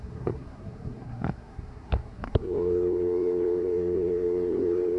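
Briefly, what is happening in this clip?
Telephone dial tone recorded on an answering-machine message cassette after a caller hangs up. A few clicks come first.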